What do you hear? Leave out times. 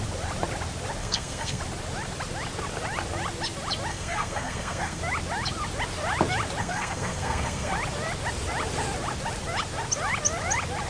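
A covey of quail foraging on the ground, giving many soft overlapping chips and chatter calls.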